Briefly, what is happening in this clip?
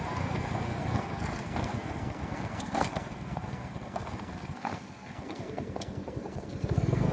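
A 70cc single-cylinder motorcycle engine running under way, its pitch stepping and gliding up and down with the throttle.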